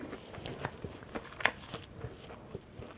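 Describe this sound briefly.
Close-up mouth sounds of eating fried pork chop with rice: biting and chewing, with irregular sharp clicks and smacks throughout.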